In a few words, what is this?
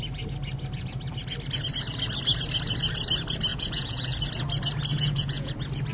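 chirping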